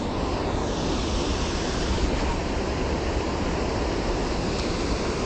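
Steady wind noise buffeting the microphone, an even hiss with a low rumble and no distinct events.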